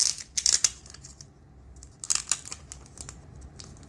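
Clear plastic sleeve of a photo card pack crinkling as it is handled and pulled open. It comes in short bursts, the loudest in the first second and another a little past two seconds, then lighter rustles.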